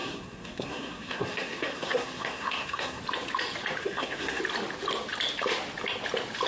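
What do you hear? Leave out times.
Dog lapping water from the bowl of a gravity-fed water dispenser.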